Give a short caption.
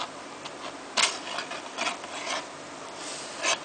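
Cardboard DVD sleeves and a paper episode insert being handled and flipped.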